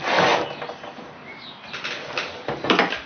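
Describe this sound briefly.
Rustling and clattering of a car engine wiring harness being handled on a workbench.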